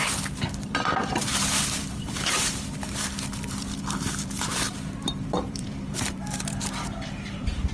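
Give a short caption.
A cover being pulled off a worm bed: crinkling and rustling, with a few sharp knocks and a faint steady hum underneath.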